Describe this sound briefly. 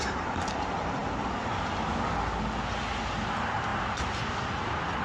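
Steady outdoor background noise, with two brief clicks.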